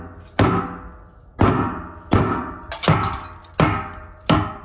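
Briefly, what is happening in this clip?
Hammer striking a knife to chip away cracked cement stucco: a steady series of sharp knocks, each with a brief metallic ring.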